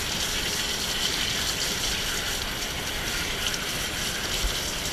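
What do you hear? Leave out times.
Water spraying steadily from a handheld bathing sprayer onto a Bedlington terrier's coat in a grooming tub, wetting the dog down before shampooing.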